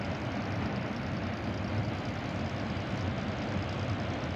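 Steady rumble of a passenger train running across a steel-truss railway bridge, heard from a distance.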